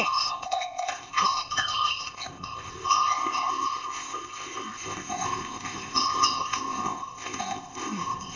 Patmos, Vagia, Griechenland - Alphütte
Mutter und Sohn beim Melken von Ziegen.
Juni 2002
Kampos, Greece, 6 June, 10:00